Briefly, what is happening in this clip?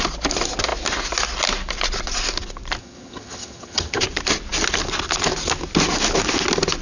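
Wrapping paper crinkling and crackling as hands fold and press its loose end flat against the sides of a cardboard box.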